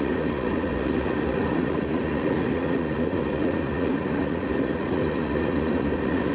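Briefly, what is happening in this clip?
Freight cars of a manifest train rolling past close by at steady speed: a continuous loud rumble of steel wheels on rail, with faint steady high tones riding over it.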